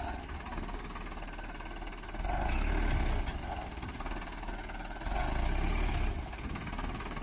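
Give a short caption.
Sonalika DI-750 III RX tractor's diesel engine running under load, pulling a loaded trolley through soft ploughed soil.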